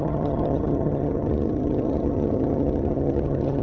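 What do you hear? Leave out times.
Engine and road noise of a vehicle driving on a highway close behind a truck, heard from on board.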